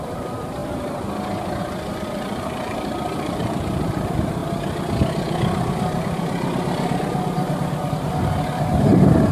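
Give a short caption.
Diesel-electric locomotive engine running as the train draws closer.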